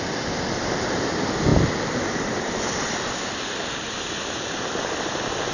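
Ocean surf breaking and washing over a stony shoreline, a steady rushing wash, with one low thump about one and a half seconds in. The sound drops away suddenly near the end.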